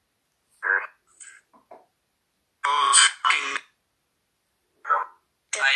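Short, choppy bursts of garbled voice-like sound from a ghost-box (necrophonic) phone app, each cut off into dead silence, the loudest pair about two and a half seconds in. They are taken as a spirit voice (EVP) saying "God is".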